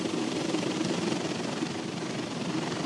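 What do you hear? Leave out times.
Automatic car wash heard from inside the car.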